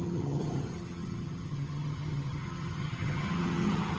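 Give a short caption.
A succession of rally cars driven hard round a tarmac circuit, their engines revving up and falling back through gear changes.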